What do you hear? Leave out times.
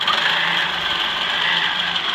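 BlockRockIt quilting machine running steadily, its needle stitching through the quilt as it is guided across the fabric.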